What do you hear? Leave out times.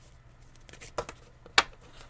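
A deck of oracle cards being shuffled by hand: a steady patter of cards sliding and clicking against each other.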